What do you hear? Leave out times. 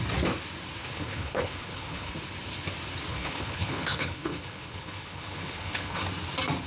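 Diced carrot, chayote and garlic sizzling as they sauté in a skillet, with repeated scrapes and taps of a spatula stirring them against the pan.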